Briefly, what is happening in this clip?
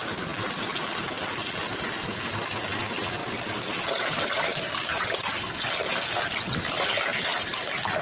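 Kitchen tap running into a plastic tub of guavas in a stainless steel sink, with hands rubbing and splashing the fruit in the water.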